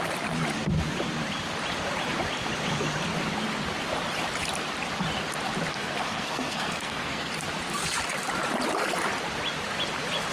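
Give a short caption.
Shallow river water rippling steadily around a moving canoe, with a few sharp knocks now and then.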